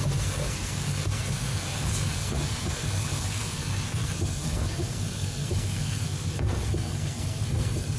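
Minced pork sizzling in a frying pan as a silicone spatula stirs it, with scattered knocks and scrapes of the spatula against the pan, the loudest about three-quarters of the way through.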